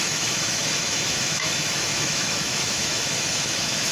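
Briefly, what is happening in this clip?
Water at a rolling boil in a pan, hissing steadily, while rice vermicelli is stirred in it with metal tongs.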